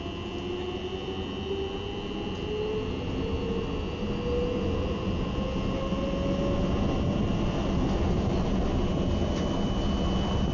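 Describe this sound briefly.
Electric train heard from its driver's cab while accelerating.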